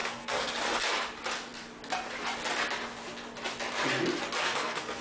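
Latex modelling balloons squeaking and rubbing against each other and the hands as they are twisted and handled, in a run of irregular squeaks, the loudest near the end.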